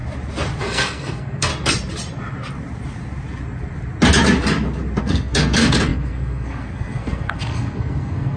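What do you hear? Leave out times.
Frozen food case parts being set back in place by hand: a few clicks and knocks.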